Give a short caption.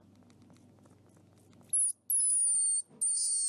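Baby squirrel squealing.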